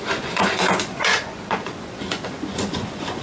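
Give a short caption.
Long hand screwdriver undoing the module screws on a metal autopilot rack: irregular scraping and rubbing as the blade turns in the screw heads, with scattered sharp clicks of metal on metal.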